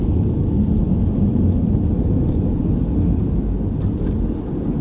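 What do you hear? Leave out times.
Road and engine rumble inside a car's cabin in city traffic.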